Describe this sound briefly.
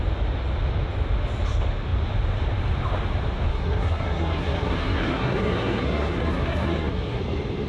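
Diesel-hauled freight train passing.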